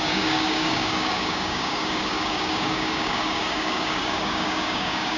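Semi-automatic squeegee grinder running with its suction vacuum on: a steady rushing machine noise with a steady low hum underneath.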